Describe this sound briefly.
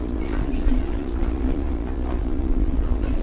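Steady low hum filling the room, with a few faint short squeaks of a marker drawing on a whiteboard.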